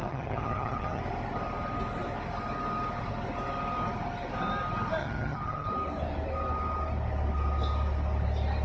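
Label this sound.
crane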